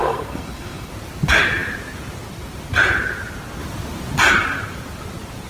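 A man's forceful exhalations, one with each sprinter-crunch rep: five breaths about a second and a half apart, each starting sharply and trailing off.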